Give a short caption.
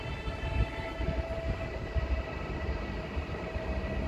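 Train moving through a station.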